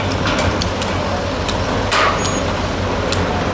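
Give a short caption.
Hydraulic excavator's diesel engine running steadily while it digs rock and sand, with scattered clinks of stones.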